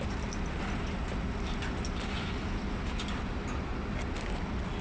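Steady low rumble of heavy machinery, with scattered light metallic ticks and clinks over it.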